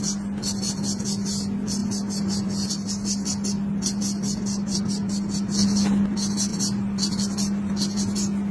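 Straight razor shaving hair down to the scalp over a comb, making quick repeated scraping strokes that come in short runs with brief pauses. A steady low hum runs underneath.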